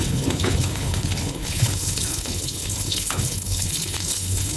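Oil sizzling steadily in a nonstick frying pan as tofu slabs pan-fry with chopped lemongrass and chilli.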